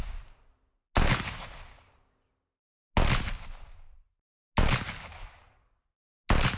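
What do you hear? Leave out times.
Revolver shots.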